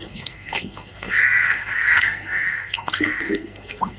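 Fish feeding at the surface of a biofloc tank: scattered small splashes, pops and clicks as they take feed pellets. From about a second in, a repeated high call sounds four times in a row for about two seconds.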